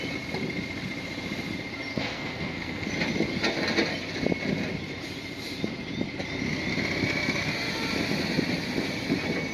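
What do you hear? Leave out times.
Bulldozer working: its diesel engine running under a dense clatter of the steel tracks, with a thin high whine that wavers in pitch.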